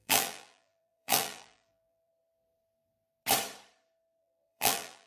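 Krytac SPR-M airsoft electric rifle firing four single shots on semi-automatic, a sharp short shot each time the trigger is pulled, spaced irregularly one to two seconds apart, as the Gate Aster optical MOSFET cycles the gearbox once per pull.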